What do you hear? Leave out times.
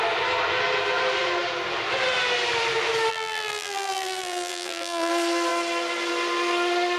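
Group C sports-prototype race cars passing at racing speed, one after another.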